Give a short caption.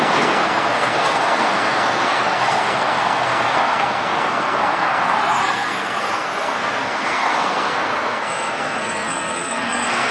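Busy road traffic with semi-trucks passing: diesel engines and tyre noise.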